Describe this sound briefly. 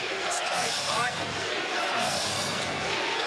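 Arena sound of a live basketball game: steady crowd noise with sneakers squeaking on the hardwood court in short, repeated chirps.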